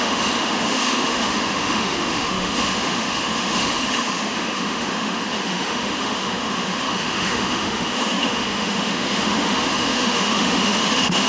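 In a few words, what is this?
river rapids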